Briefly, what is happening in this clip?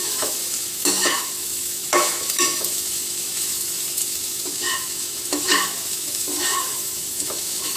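Slotted metal spatula stirring and scraping bitter gourd and onion stir-fry in a non-stick kadai, with a few sharper knocks of the spatula against the pan over a soft frying sizzle.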